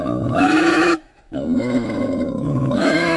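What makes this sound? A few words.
wild boar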